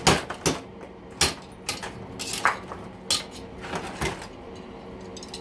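Hammer striking seized, rusty steel spokes in an aluminum bicycle rim to knock them loose: sharp metallic clinks at irregular intervals, about ten of them, one ringing briefly, stopping near the end.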